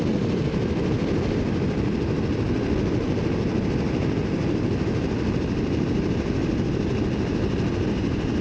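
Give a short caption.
Helicopter in steady flight, heard close up: loud, unchanging rotor and engine noise.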